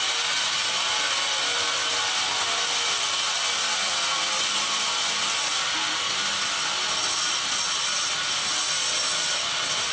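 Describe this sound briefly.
Sawmill bandsaw blade cutting lengthwise through a pine board fed on a carriage: a steady, high rasping saw noise.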